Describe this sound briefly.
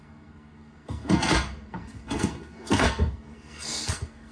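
Soft-close kitchen cabinet drawers being pulled open and pushed shut.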